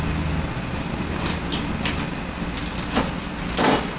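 A few short knocks and clicks of household items being picked up and handled, the loudest just before the end, over a low steady hum.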